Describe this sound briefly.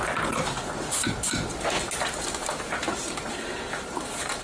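Irregular small clicks and scrapes of hands handling a circuit board while fitting replacement electrolytic capacitors, their wire leads being pushed through the board's holes.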